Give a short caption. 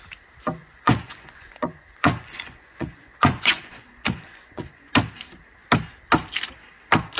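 Blows chipping out a notch in a wet log pole.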